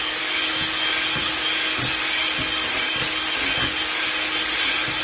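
Sunbeam electric hand mixer running at a steady speed, its twin beaters whisking raw eggs in a glass mixing bowl.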